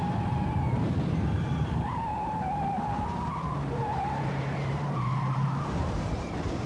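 Army truck engines running with tyres squealing in a wavering, up-and-down whine as the trucks drive past.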